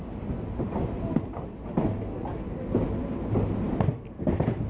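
A moving passenger train heard from an open coach doorway: a steady rumble of wheels on rail, with sharp, unevenly spaced clacks as the wheels cross rail joints and points.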